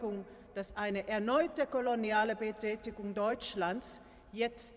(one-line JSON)
{"title": "Echos unter der Weltkuppel 03 Westfront", "date": "2009-11-01 14:09:00", "latitude": "53.56", "longitude": "9.99", "altitude": "14", "timezone": "Europe/Berlin"}